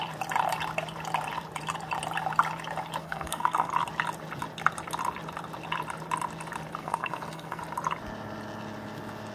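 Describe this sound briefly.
Keurig K-Express Essentials single-serve coffee maker brewing: a steady low machine hum under the splash of a thin stream of coffee pouring into a glass mug.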